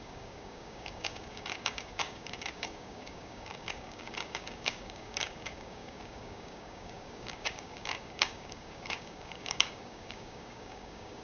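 Rubik's cube being turned by hand in quick runs of moves, its plastic layers clicking and clacking. The clicks come in irregular clusters separated by short pauses.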